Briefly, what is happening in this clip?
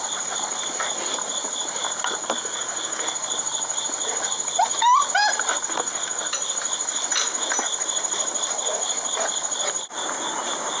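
Mastiff puppies playing in grass.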